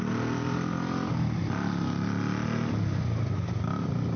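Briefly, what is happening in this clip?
Small motorcycle engine running under way on the road, its pitch rising and falling several times as the throttle opens and closes, over a steady rush of wind and road noise.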